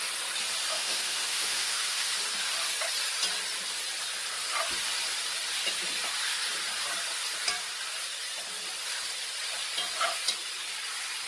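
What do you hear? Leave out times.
Curry-seasoned oxtail pieces sizzling in hot oil in a metal pot, stirred with a metal spoon that clicks and scrapes against the pot now and then.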